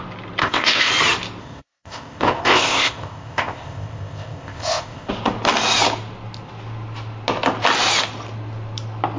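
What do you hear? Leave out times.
Power tool run in short bursts, about four of them, with clicks between, as fasteners are undone under a car on a lift. A steady low hum lies underneath throughout.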